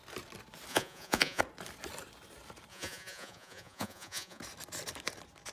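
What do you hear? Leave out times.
Cardboard trading-card hobby box being handled and its lid flap torn open: scattered crinkling, tapping and tearing of cardboard, with foil card packs rustling.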